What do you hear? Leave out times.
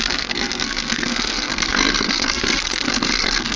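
A vehicle travelling over a rough track: a steady rumble with continual small rattles and knocks from the ground and the camera mount.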